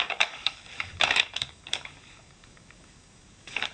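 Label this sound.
paper page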